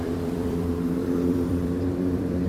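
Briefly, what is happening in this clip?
An engine running steadily nearby: a low hum with several even tones that slowly grows louder.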